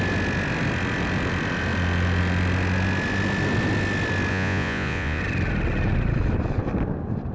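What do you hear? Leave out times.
Super Cub LP RC plane's electric motor whining at a steady high pitch over loud rushing noise.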